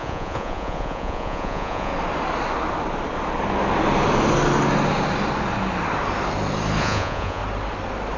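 Motorcycle ride in road traffic: engine running under a steady rush of road and wind noise. An engine hum swells in the middle, and a louder rush comes about seven seconds in.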